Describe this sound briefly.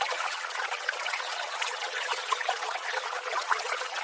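A small stream flowing over rocks: a steady wash of running water dotted with many small, quick splashes, with no deep rumble.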